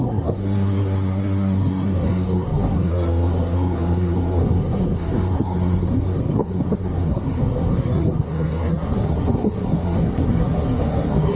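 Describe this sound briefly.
Motorcycle engine running as the bike is ridden through city traffic.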